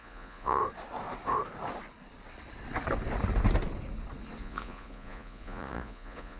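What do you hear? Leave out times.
Mountain bike descending a rocky dirt trail, heard from a GoPro mounted on the rider: tyres rolling over dirt and rock and the bike rattling.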